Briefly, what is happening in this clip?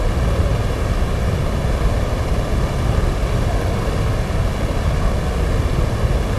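Steady low background rumble and hiss of the venue's ambience, with faint indistinct voices.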